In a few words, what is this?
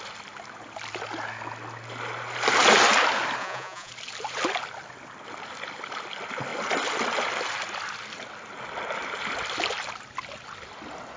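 waves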